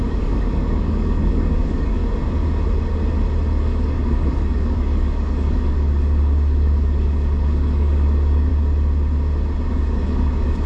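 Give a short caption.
Steady low rumble of a car driving at highway speed, heard from inside the cabin: tyre, road and engine noise with no breaks or changes.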